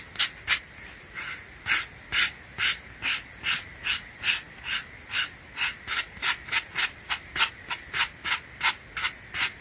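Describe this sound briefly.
Sandpaper rubbed back and forth over the scuffed foam of a Yeezy Foam Runner to smooth out scratches.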